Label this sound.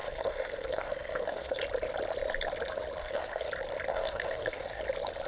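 water stream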